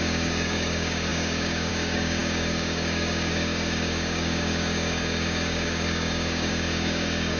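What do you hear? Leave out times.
Riding lawn tractor's engine running steadily at cruising speed, a constant drone.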